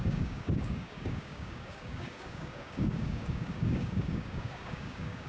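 Wind buffeting the camcorder microphone in irregular gusts, strongest in the first second and again about three seconds in.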